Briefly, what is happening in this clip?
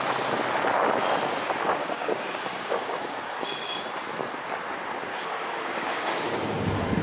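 Wind rushing over the microphone of an electric kick scooter in motion, mixed with traffic passing on the road alongside. A few sharp knocks stand out.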